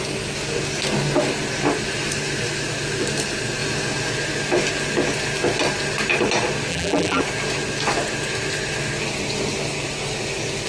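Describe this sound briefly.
Bread-and-egg mixture sizzling steadily in hot oil in a nonstick frying pan, with scattered taps and scrapes as a wooden spatula and a spoon press it into a round.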